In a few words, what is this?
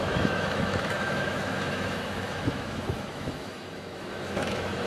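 tractor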